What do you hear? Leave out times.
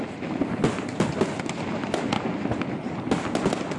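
Fireworks display.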